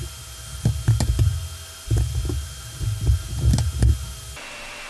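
Computer keyboard and mouse clicks, about seven scattered taps, each carrying a low thud through the desk to the microphone over a low hum. The strongest tap comes about four seconds in, and the hum and taps stop shortly after.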